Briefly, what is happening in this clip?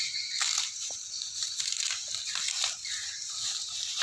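Plastic bubble wrap crinkling and rustling in irregular crackles as it is pulled off and unwrapped by hand.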